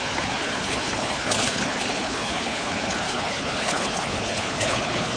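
Steady rushing noise of water and wind, with a few faint splashes from a hooked carp thrashing at the surface.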